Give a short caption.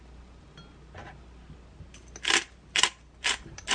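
Kitchen knife chopping and mincing raw shrimp on a wooden cutting board.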